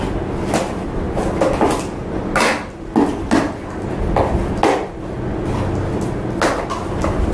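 Scissors snipping through packing tape on a cardboard shipping box, then the taped cardboard flaps being torn and pulled open: a string of sharp cracks, snips and knocks, the loudest few around the middle.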